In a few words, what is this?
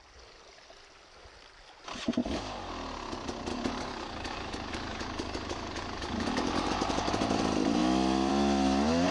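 motorcycle engine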